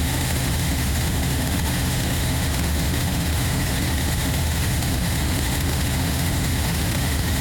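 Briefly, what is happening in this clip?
Chevrolet ZZ4 small-block V8 of an aluminium-hull race boat running hard under way.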